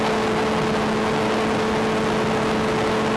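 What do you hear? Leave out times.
Sky Surfer glider's HiMax 2000kv brushless pusher motor and APC 5.5x4.5 propeller running at steady part-throttle cruise: an even, unchanging drone with a steady hum over hiss.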